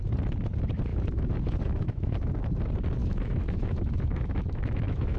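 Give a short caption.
Heavy wind noise on the microphone of a camera riding on a harness-racing sulky moving at speed behind the horse: a loud, steady low rumble.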